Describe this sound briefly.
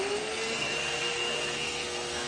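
A few light handling knocks.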